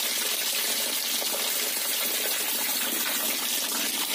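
Tap water pouring in a steady stream into a plastic tub of wheat grain, splashing onto the water already in the tub as it fills to wash the wheat.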